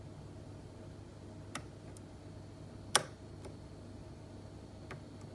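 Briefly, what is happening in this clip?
A dimple pick and tension wire working the pins of a Tesa T60 dimple cylinder clamped in a metal vise.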